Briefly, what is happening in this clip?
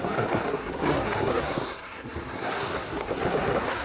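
Wind rushing over the microphone of a skier going fast downhill, with the hiss and scrape of skis on packed snow swelling and fading with each turn.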